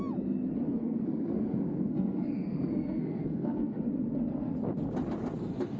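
Bolliger & Mabillard inverted roller coaster train running along its steel track with a steady rumble and rushing air. Riders let out two held whoops, one at the start and one about two and a half seconds in, and a run of sharp clacks comes near the end.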